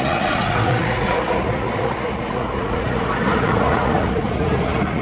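An aircraft flying over: steady, loud engine noise with a faint tone slowly falling in pitch.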